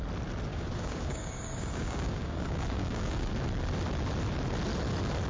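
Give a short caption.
Suzuki V-Strom 650's V-twin engine running at low speed, its pitch rising and falling, heard through a bike-mounted camera.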